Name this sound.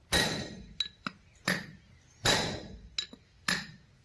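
hammer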